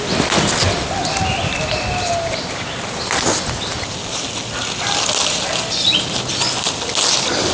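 Red hibiscus flowers being plucked from the bush by hand, their stalks snapping off in about five sharp snaps, two of them close together near the end. Faint bird calls sound behind the snaps.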